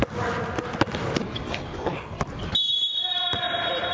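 A basketball bouncing on a gym floor, a few sharp knocks over the first couple of seconds, with voices in the background. Near the three-second mark the sound changes abruptly to a steady high-pitched tone that holds to the end.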